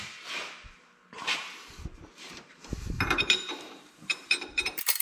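Metal hand tools clinking and rattling against the compression nut of a tractor hydraulic pressure line at the pump as it is worked loose, with handling knocks, then a run of sharp metallic clicks near the end.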